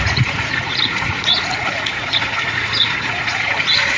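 Water running steadily from a hose fed by a water tanker, with a bird chirping repeatedly in short high notes. A short knock right at the start.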